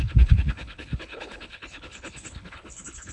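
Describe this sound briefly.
A dog panting, quick and steady, over low gusty noise that swells up a few times.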